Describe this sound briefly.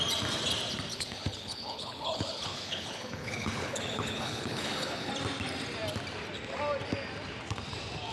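A basketball dribbled on a hardwood gym floor, sharp bounces amid the chatter and calls of players and onlookers echoing in a large gym.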